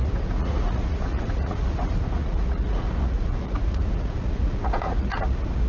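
Small clicks of plastic and metal parts as a 1:18 diecast model's wheel and its small tool are handled, with two sharper clicks about half a second apart near the end. A steady low hum runs underneath.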